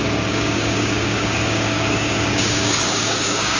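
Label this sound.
edge banding machine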